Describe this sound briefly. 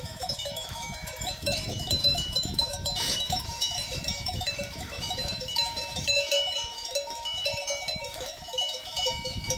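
Many bells on a moving flock of sheep ringing and clanking continuously.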